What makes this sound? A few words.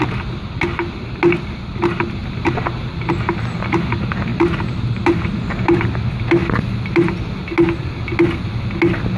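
grease gun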